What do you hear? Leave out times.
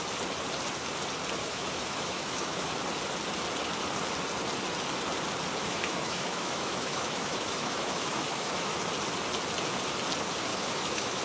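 A steady, even hiss of water, like rain falling on a river's surface, with faint scattered ticks of drops.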